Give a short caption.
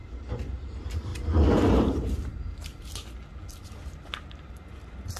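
Custard apple tree leaves and branches rustling as a long pole is worked through them.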